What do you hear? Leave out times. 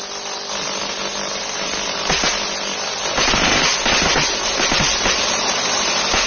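High-voltage sparks from a 250 kV voltage multiplier.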